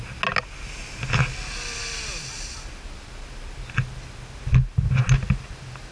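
Wind rumbling on an action camera's microphone, with several sharp knocks and clicks. The loudest knock comes about four and a half seconds in.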